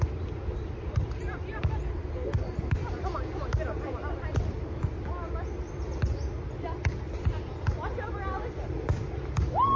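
A volleyball being struck again and again by hands and forearms in beach play: about fifteen sharp slaps at uneven intervals, with faint voices in the background.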